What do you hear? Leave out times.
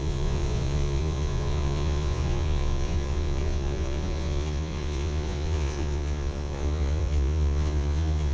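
Car engine running and road noise heard from inside the cabin while driving: a steady low rumble.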